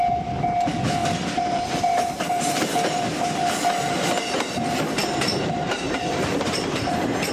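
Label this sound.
crossing bell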